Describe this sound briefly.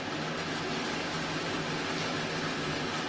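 Steady mechanical hum and hiss, like a fan or air conditioner running.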